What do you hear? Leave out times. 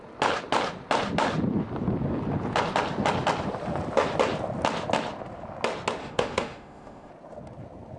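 Pistol gunfire in a practical shooting stage: about thirty sharp shots, mostly in quick pairs and short strings.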